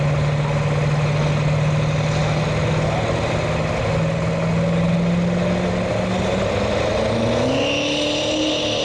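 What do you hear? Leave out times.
Duramax V8 turbodiesel in a 2.6-class pulling pickup under full load.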